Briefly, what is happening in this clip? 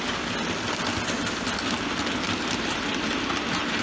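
A model goods train rolling past: the wheels click over the rail joints and the wagons rattle over a steady motor whir, slowly growing louder as the train draws near.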